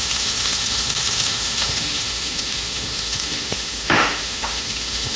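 Sliced green peppers and onions sizzling steadily in a nonstick frying pan, with a fine crackle. One short louder sound comes about four seconds in.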